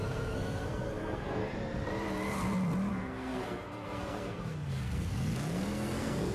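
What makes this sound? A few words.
car engine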